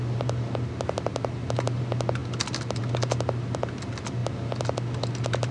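Typing on a compact computer keyboard: a quick, irregular run of keystroke clicks, over a low steady hum.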